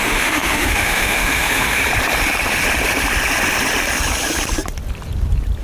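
Water from a garden hose spray nozzle running into a rubber bowl, shut off abruptly about four and a half seconds in.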